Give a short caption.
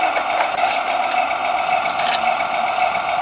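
Tractor engine running steadily at an even pitch, with a few faint clicks over it.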